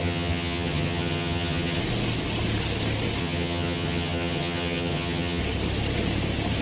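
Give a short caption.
Steady rushing noise of flowing river water.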